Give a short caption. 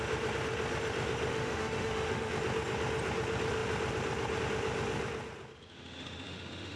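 A Farmall-bodied modified pulling tractor's engine at full throttle under load.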